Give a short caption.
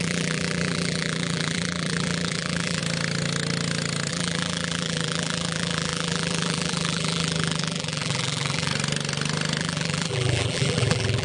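Garden tractor engine running hard under load as it pulls a weight-transfer sled, a steady drone.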